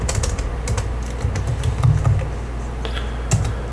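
Typing on a laptop keyboard: an irregular run of soft key clicks as a terminal command is entered.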